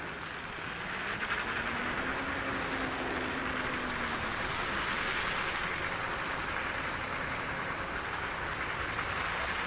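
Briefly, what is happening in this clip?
Heavy Volvo tractor unit's diesel engine working under load as it hauls a large motor yacht on a low-loader trailer, its pitch rising and falling with the revs, under a steady rushing noise.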